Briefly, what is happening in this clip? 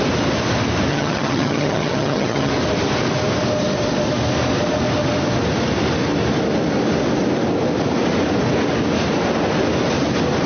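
Long freight train of covered hopper wagons rolling past behind an ET22 electric locomotive: a steady, loud run of wheels on rail.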